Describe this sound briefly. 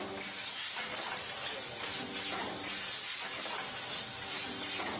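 Automatic rotary bag-given pouch packing machine running.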